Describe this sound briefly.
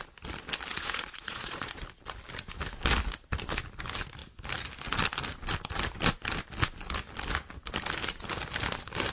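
Plastic bag crinkling and crumpling in a continuous run of irregular crackles.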